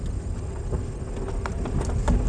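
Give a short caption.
A car driving slowly over a rough village road, heard from inside the cabin: a steady low rumble of engine and tyres.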